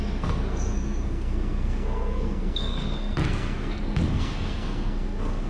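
Basketball bouncing on a hardwood gym floor at irregular intervals, with brief high sneaker squeaks and reverberation of a large hall, over a steady low hum.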